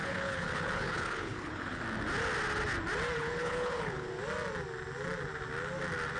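Brushless motors and propellers of a 210-size FPV racing quadcopter, heard through its onboard camera. The whine's pitch falls a couple of seconds in, then dips and rises repeatedly with the throttle, over a steady hiss.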